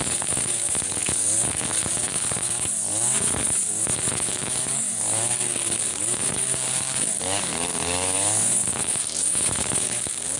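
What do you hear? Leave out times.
Husqvarna 542RBS 42cc two-stroke backpack brush cutter with a nylon-line trimmer head, revving up and down over and over as the line cuts through tall grass, with sharp ticks of the line striking stems and debris.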